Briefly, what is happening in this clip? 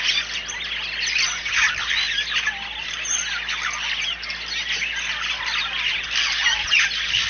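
A dense chorus of birds calling without a break: many overlapping squawks and chirps, with a few higher chirps now and then.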